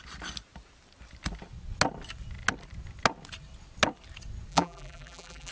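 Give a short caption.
A blade chopping on wood.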